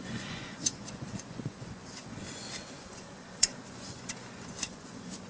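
A few light metal clicks as the parking brake lever's retaining clip is worked onto its pin by hand on a drum brake assembly, with one sharper click a little over halfway through.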